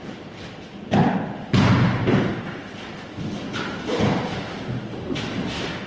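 Dull thumps echoing around a hard-walled hall: two loud ones about a second and a half and one and a half seconds in, and softer ones later.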